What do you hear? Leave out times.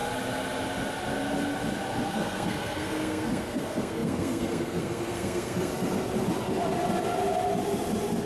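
A JR East 209 series electric multiple unit pulls out of the station. Its motor whine rises steadily in pitch as it accelerates, over wheels clattering on the rails.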